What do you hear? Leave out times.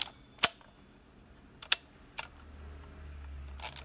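Konica Auto S rangefinder camera being worked by hand: its film advance lever is wound with a short ratcheting rasp, and its leaf shutter is fired with a sharp click.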